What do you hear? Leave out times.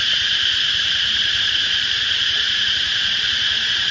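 Steady insect chorus, a continuous high drone that does not let up.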